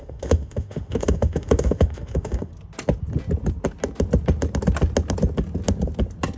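Dense, irregular crackling and clicking as a windshield cutting wire is wound and dragged through the urethane bead holding the glass.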